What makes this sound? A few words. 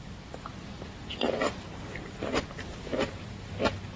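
grapes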